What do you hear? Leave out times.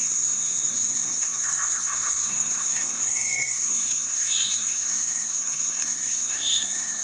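Insects trilling steadily on a high note.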